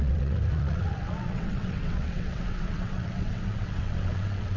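Low, steady rumble of road traffic, with a motor vehicle's engine running close by.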